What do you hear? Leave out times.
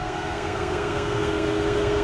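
A silver Volkswagen Tiguan plug-in hybrid SUV pulls away slowly, giving a steady low hum of two held tones that grows slightly louder as the car comes closer.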